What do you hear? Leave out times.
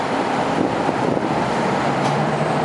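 Diesel railcar running on the line, heard from inside: a steady rumble of wheels and engine with a few sharp clicks.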